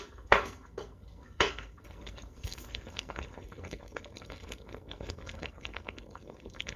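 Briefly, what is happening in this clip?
A knife tapping and scraping sliced green onions off a cutting board into a pot.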